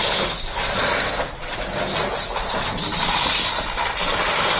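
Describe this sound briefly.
Loose plastic bottle caps clicking and clattering on a shag rug.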